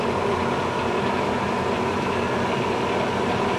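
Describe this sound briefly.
Bridgeport Series II vertical mill's head running with its spindle turning, driven by the 4 HP main motor: a steady mechanical hum with a constant whine over it.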